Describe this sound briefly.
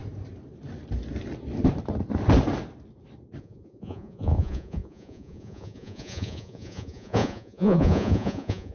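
Cardboard snack boxes and plastic-wrapped snack multipacks being picked up, shuffled and set down: irregular knocks and thumps with handling noise.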